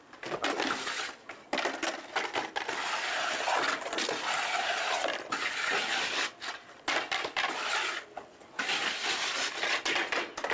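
Skateboard on a concrete ledge over several attempts: the board clacking as it is popped up, the trucks scraping and grinding along the concrete, and the wheels slapping down and rolling, with sharp knocks scattered through and brief quieter gaps between takes.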